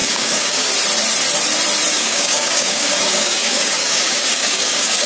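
Chicken pieces in a thick spiced masala sizzling steadily in a pan over the flame as they are fried down for a curry.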